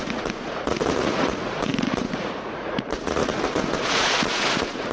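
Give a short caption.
Fireworks going off in a continuous rapid barrage of bangs, with denser stretches of crackling bursts.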